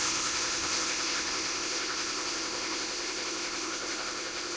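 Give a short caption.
Kubota ANR460 combine running with its unloading auger turning, and harvested paddy rice pouring from the auger spout onto a growing pile in a truck bed with a steady hiss.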